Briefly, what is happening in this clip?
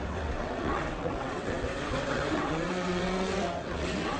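125cc racing motorcycle engines idling and revving.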